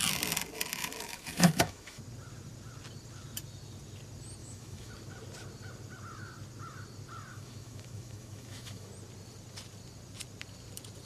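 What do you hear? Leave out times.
Masking tape being peeled and crumpled off steel scissor blades.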